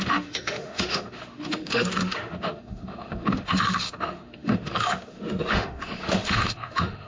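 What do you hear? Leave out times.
Socket ratchet clicking in short, uneven runs, with metal clinks from the wrench, as a hard-to-reach bolt on the tractor's drive coupling is tightened.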